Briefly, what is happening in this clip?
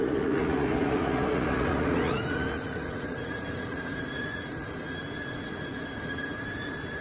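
AC Infinity 10-inch inline duct fan rushing air.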